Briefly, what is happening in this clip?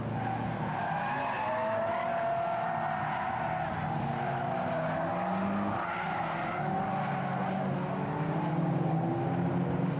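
Car engines revving hard with long, wavering tyre squeals as cars slide through a track corner.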